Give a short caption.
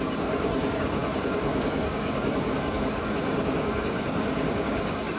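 ALCK6163X1500 CNC lathe starting its spindle.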